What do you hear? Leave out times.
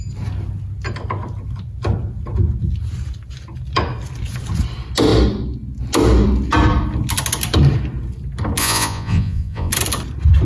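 Socket ratchet and steel hand tools working on a car's lower control arm through bolt.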